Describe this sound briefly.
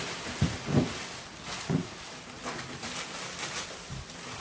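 Clear plastic wrapping being pulled off and crumpled.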